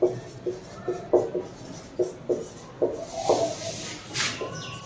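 Felt-tip marker writing on a whiteboard: a run of short squeaky strokes, about two a second, with a longer scratchy stroke about four seconds in.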